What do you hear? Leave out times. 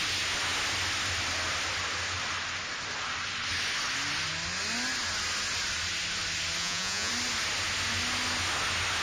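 Yamaha Exciter 570 snowmobile's two-stroke twin, fitted with PSI dual pipes, running on the move under a loud steady rush of noise.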